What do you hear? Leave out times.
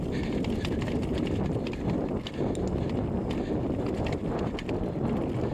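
Downhill mountain bike ridden fast on a dirt trail, heard from a camera on the bike or rider: a loud rush of wind on the microphone with tyre and frame noise.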